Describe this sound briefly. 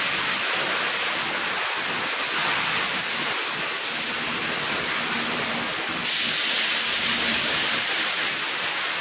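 Steady hiss of water spraying in a car wash bay, stepping louder and softer a few times.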